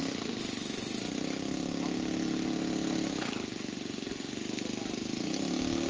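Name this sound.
model airplane engine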